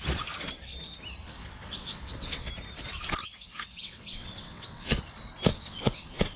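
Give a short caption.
Many small wild birds chirping and singing throughout.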